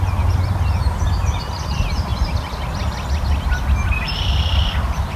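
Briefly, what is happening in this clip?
Rural outdoor ambience of small birds singing.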